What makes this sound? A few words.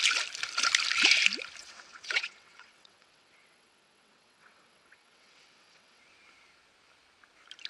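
stream water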